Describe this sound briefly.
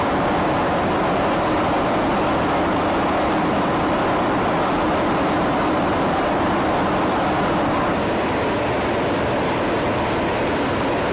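Steady cabin noise of a KC-135 Stratotanker in flight: jet engine and airflow noise with a faint steady hum.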